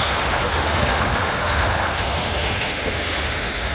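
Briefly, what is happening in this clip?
Shallow stream running over a stony bed: a steady rush of water.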